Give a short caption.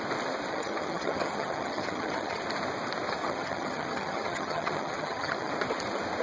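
Steady rain falling on rainforest foliage: an even hiss with many scattered drop ticks.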